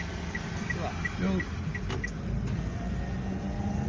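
Car cabin noise while driving: a steady low road and engine rumble, with the turn-signal indicator ticking about three times a second for the first two seconds or so as the car signals a right turn.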